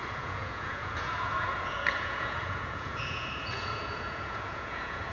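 Reverberant gym hubbub of distant voices, with one sharp pickleball pop about two seconds in and short high sneaker squeaks on the wooden court floor a second or so later.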